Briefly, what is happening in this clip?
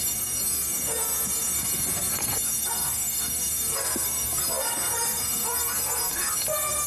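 Dobermans barking faintly over the steady electrical hum and whine of an old videotape recording.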